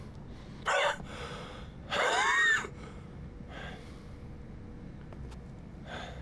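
A man's sharp intake of breath about a second in, then a louder, longer gasping breath with some voice in it around two and a half seconds in. Two fainter breaths follow later.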